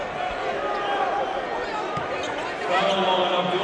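Crowd in a basketball gym talking and calling out during a stoppage after a foul, with a few faint knocks of a basketball bouncing on the floor. A steady hum comes in near the end.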